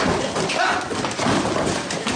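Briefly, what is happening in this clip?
A Boston Terrier tearing and shaking a cardboard box. The cardboard rips and crumples in a run of scrapes and knocks against a wooden floor.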